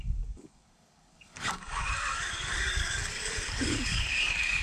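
Spinning reel being cranked: a steady whirring of the reel's gears and line coming in. It starts sharply about one and a half seconds in and keeps going.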